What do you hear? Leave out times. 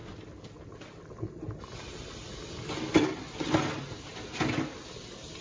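Kidney beans boiling in water in an open electric cooker pot.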